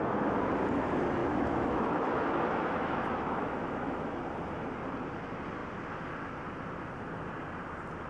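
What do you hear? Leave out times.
Road traffic.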